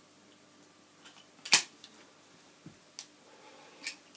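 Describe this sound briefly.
Sharp clicks and taps from a small object being handled close to the microphone.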